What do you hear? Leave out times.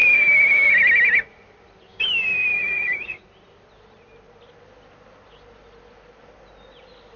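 Eagle cries.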